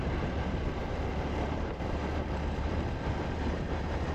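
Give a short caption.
A motor vehicle's engine running steadily at speed, with loud rushing wind on the microphone.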